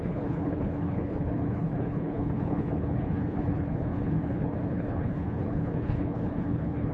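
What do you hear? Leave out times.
Volvo B7TL double-decker bus's straight-six diesel running, heard from inside the lower saloon, with its loud engine cooling fan giving a constant hum at one pitch over the engine and road rumble.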